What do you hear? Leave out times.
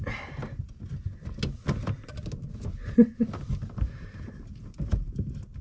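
Plastic water filter canister being handled and lowered among water hoses: scattered clicks, knocks and rubbing of plastic against tubing.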